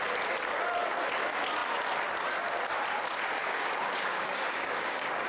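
Audience applauding: steady hand clapping from a roomful of people.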